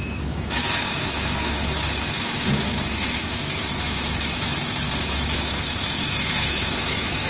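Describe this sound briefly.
OTC robot's welding arc joining a steel post to its base plate.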